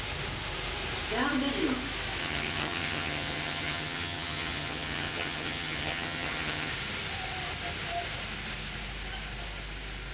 Gare Sncf Rez De Chausse, Rue de Bercy Galerie Diderot, Paris, France - SUBWAY : Gare de Lyon station
France métropolitaine, France, 19 June 2020, 08:30